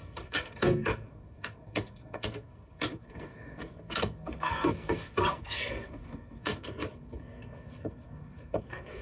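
Irregular clicks, knocks and short scrapes of hands and a screwdriver working on the faucet's mounting hardware from under a sink, tightening it down. The loudest knock comes about half a second in, with a busy run of clicks around four and a half to five and a half seconds in.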